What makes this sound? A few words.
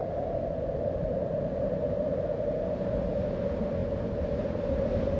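drone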